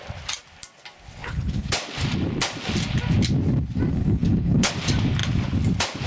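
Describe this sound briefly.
Rifle shots on a shooting range.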